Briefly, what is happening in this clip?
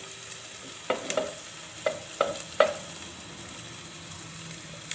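Cumin and garlic sizzling steadily in hot oil in a pan, with a knife chopping coriander and green chilli on a wooden cutting board in about ten sharp, irregular knocks.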